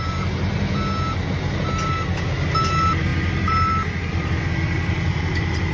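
John Deere crawler dozer's backup alarm beeping about once a second, five high beeps that stop about four seconds in, over the dozer's steady diesel engine running. The dozer is in reverse.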